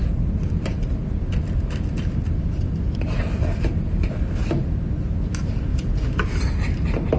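Scattered light clicks and scrapes of a metal spoon and knife working sticky cookie dough: pushing dollops off onto a paper-lined baking tray and scooping more from a glass mixing bowl, over a low steady room hum.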